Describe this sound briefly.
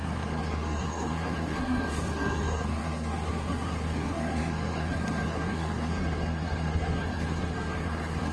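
Inside a 2002 Blue Bird CS transit bus under way: the Cummins ISC inline-six diesel and Allison automatic transmission run steadily, with a thin high whine throughout.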